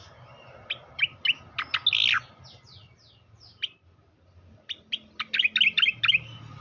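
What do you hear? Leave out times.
Striated grassbird (cica koreng) singing.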